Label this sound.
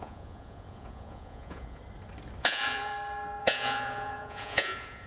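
metal hat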